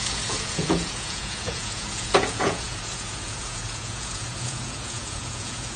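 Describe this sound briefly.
Small squid frying with sautéed tomato, garlic, onion and ginger in a stainless steel pot, with a steady sizzle.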